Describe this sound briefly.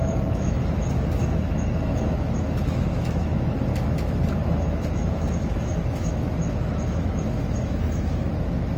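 Steady low outdoor background rumble.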